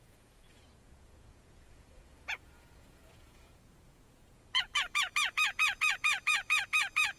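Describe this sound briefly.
Southern lapwing calling: a few single sharp calls.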